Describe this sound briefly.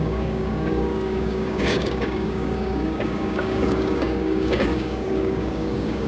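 Hydraulic excavator's diesel engine running steadily under hydraulic load as the boom and bucket work, heard from inside the cab.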